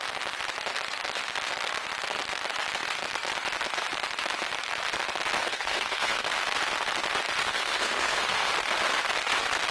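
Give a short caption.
A beehive rocket battery firing masses of small bottle rockets at once, making a dense, unbroken crackle of countless pops at an even level.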